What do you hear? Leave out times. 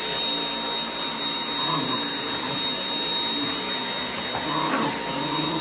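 Cordless stick vacuum cleaner running with a steady high whine as its cleaner head is pushed over carpet, with an uneven lower rumble that swells and fades under the whine.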